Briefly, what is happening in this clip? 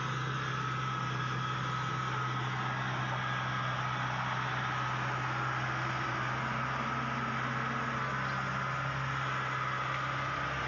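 Kubota DC70 rice combine harvester's diesel engine running steadily at an even pitch as the tracked machine drives and manoeuvres, with a thin steady whine above the engine note.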